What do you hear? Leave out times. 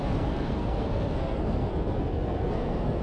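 Steady road noise of a car driving: tyres on wet asphalt, engine and wind noise rolling together at an even level, with no distinct events.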